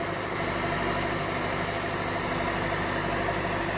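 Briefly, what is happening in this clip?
Diesel engine of a JCB 3DX backhoe loader running steadily while it works.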